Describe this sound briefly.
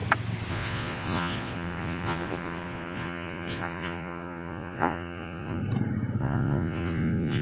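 Water splashing and sloshing as a hand stirs in a shallow fish well, with a few sharp knocks.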